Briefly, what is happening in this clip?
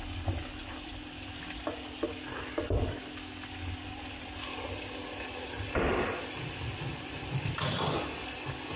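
Kitchen tap running steadily into a stainless-steel sink, splashing onto strawberries in a plastic colander as they are rinsed.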